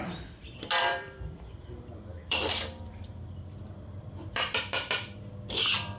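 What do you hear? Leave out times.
Metal spatula scraping and knocking against a metal wok as stir-fried food is scooped into a bowl.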